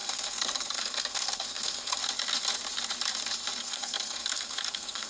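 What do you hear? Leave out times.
Steady rain on a window pane: a dense, fast ticking of drops over an even hiss, with little low end.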